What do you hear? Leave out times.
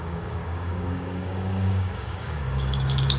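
A steady low mechanical hum and rumble, with a few low tones that change pitch now and then.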